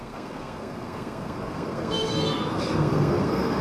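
Street and bus-station traffic noise, growing louder, with a brief high-pitched horn toot about two seconds in.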